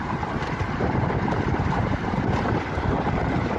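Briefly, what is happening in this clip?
Steady wind rush and road noise from riding in a moving car.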